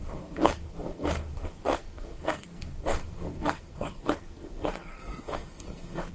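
A person chewing a mouthful of raw white sesame seeds: a steady run of crisp crunches, about two a second.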